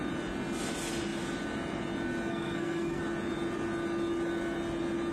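Athens Metro train moving along the station platform: steady rumble of wheels on rail with a constant hum from the train's motors, and a brief hiss about half a second in.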